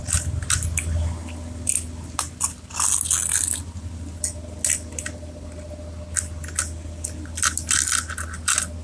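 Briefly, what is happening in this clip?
A hand working a plastic toy rear-loader garbage truck: scattered irregular clicks and short crackling scrapes of plastic parts being moved.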